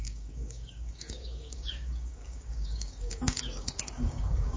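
Small kindling fire of thin dry twigs crackling as the first flames catch, with scattered sharp pops and clicks.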